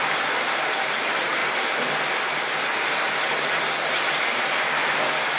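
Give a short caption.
Steady rain falling on a cruise ship's mostly metal balcony, the drops rattling on the metal railing and fittings, with an occasional single louder drop.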